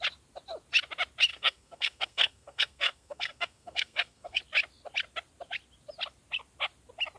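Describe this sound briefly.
Chukar partridge calling.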